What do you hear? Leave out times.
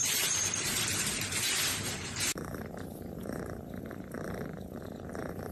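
Domestic cats.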